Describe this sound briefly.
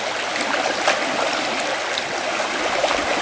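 Water of a stream running steadily, with a few brief louder swells.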